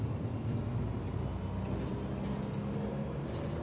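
A double-decker bus's engine running steadily, heard from inside the lower-deck cabin as a continuous low drone.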